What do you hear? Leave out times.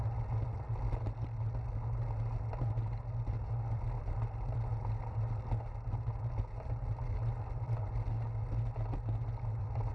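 Steady low rumble of wind buffeting and road vibration picked up by a handlebar-mounted GoPro Hero 4 on a bicycle rolling over brick pavers.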